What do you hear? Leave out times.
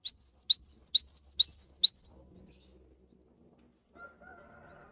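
Cinereous tit (gelatik batu) singing.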